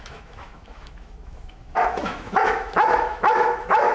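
Belgian Malinois barking, about five sharp barks in quick succession starting about two seconds in.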